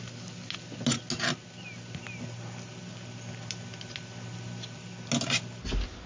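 A metal serving spoon clinking and scraping against the cooking pot as biryani is dished out: a quick run of clinks about a second in, a few light ticks, and another run of clinks near the end, over a faint steady hum.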